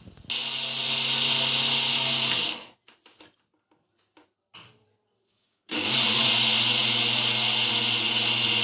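Electric mixer grinder with a steel jar pulse-grinding a crumbly gram-flour mixture: the motor runs for about two and a half seconds, winds down and stops, then starts again about three seconds later and runs on. Grinding in short bursts keeps the flour grainy instead of turning it smooth.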